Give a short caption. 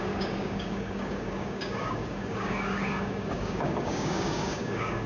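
AXA VHC2-M/B vertical machining centre running with a steady hum, during an automatic tool change.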